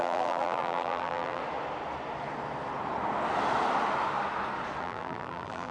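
Cars passing close by on a road: one swells up and fades near the start, another about three and a half seconds in. Beneath them is the steady low rumble of a slow freight train rolling past.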